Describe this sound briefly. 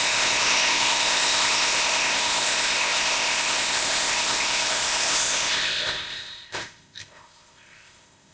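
Electric drain-cleaning machine running, its rotating snake cable working through roots and sludge in a drain pipe and binding on the roots: a steady mechanical noise with a faint hum.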